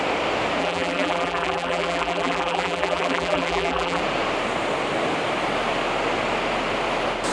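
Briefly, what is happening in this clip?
Steady rushing of flowing creek water, a continuous even wash of noise.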